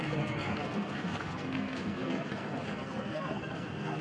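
Crowd ambience: many people talking at once, with no one voice standing out.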